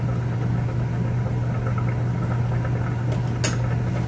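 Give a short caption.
A few separate clinks and knocks of kitchen utensils and dishes.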